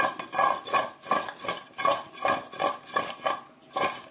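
Raw potato wedges tumbling and clattering against the sides of a bowl as it is shaken by hand, about two to three shakes a second with a brief lull near the end, tossing the wedges to coat them in salt and paprika.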